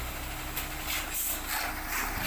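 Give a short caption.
Concrete mixer truck's diesel engine running steadily.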